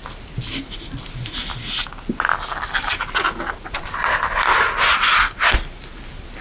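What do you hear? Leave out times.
Gloved hands handling AirPods Max headphones and their soft Smart Case: rustling and scraping, with a few sharp clicks.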